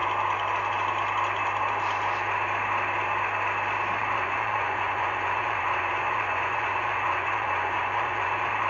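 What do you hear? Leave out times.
Sound-equipped PIKO model of a Polish SM42 diesel shunter, its decoder playing a steady diesel engine sound through the model's small speaker as it runs on its track.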